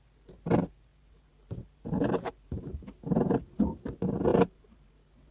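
Mechanical pencil drawing on cardboard: a run of short scratchy strokes, each well under a second, with brief pauses between them as lines are sketched.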